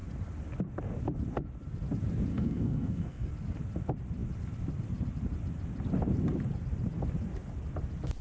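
Wind buffeting the camera microphone, a steady low rumbling noise, with a few light clicks of handling scattered through it.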